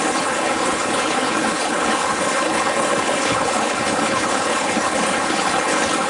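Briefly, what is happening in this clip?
Artificial rain from an art installation falling steadily, a constant rushing of water that does not change.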